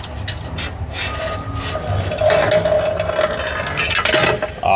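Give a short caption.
Metallic clicks, clinks and scraping as a spring-loaded claw pickup tool works down inside a forklift's steel frame to fish out a dropped switch bracket.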